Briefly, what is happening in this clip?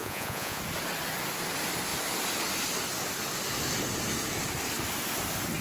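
Small surf waves washing up on a sandy beach, with wind buffeting the phone's microphone in a loud, rumbling rush.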